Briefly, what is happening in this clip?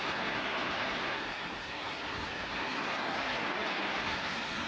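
Baltic Sea waves breaking and washing up a beach.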